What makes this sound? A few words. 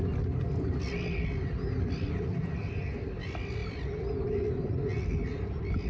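wind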